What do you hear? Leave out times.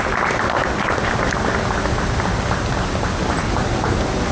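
A small crowd applauding.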